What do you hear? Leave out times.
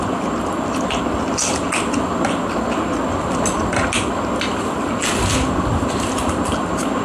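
A person eating instant noodles with chopsticks: quiet chewing with scattered short wet mouth clicks and smacks.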